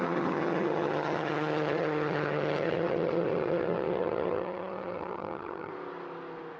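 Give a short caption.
Mercedes CLK63 AMG Black Series' 6.2-litre V8 accelerating hard past in several passes, its note climbing in pitch through the gears and dropping at each upshift.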